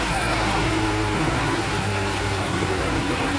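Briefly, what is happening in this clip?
A city bus's engine running steadily as it moves along the street, a low even hum over general traffic noise.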